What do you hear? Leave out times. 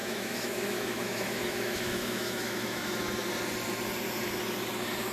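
A steady, even machine hum with a low buzzing pitch that holds unchanged throughout.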